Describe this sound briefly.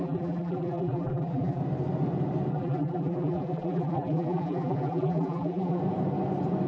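Cabin sound of a 1997 Steyr SL 12 bus with a Volvo diesel engine driving at motorway speed: steady engine hum mixed with road and tyre noise.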